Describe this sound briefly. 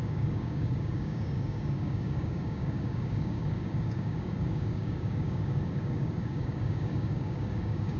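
Steady low rumble inside the cabin of a Boeing 777-200 descending on approach: its Pratt & Whitney PW4000 engines and the airflow over the airframe, heard through the fuselage from a seat over the wing.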